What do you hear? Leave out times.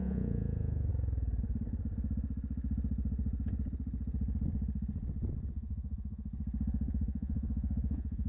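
Yamaha Grizzly ATV's single-cylinder four-stroke engine running under way, its revs rising and falling with the throttle.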